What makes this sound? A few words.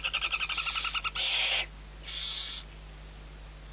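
barn owl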